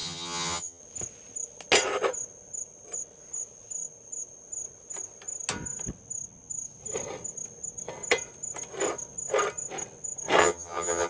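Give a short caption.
Crickets chirping in a steady, high, pulsing trill.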